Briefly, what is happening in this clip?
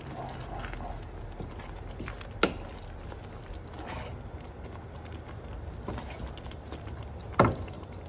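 Wooden spoon stirring a thick chilli mixture in a pan.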